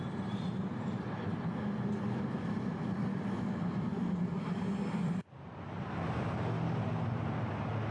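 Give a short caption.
Steady running rumble of a subway train carriage in motion.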